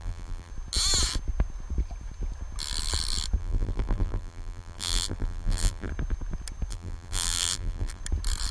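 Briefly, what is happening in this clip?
Fly reel's ratchet buzzing in about ten short bursts.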